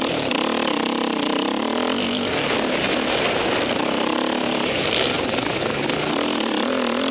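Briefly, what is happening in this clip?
Off-road motorcycle engine revving up and down continuously as it is ridden hard over a dirt track, its pitch climbing and dropping with the throttle and gear changes over a constant rushing noise.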